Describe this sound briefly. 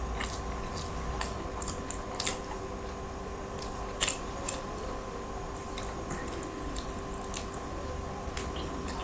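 Close-miked eating sounds of a person eating rice and curry by hand: wet chewing and soft, sticky clicks from mouth and fingers, coming irregularly.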